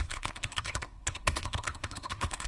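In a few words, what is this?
mechanical keyboard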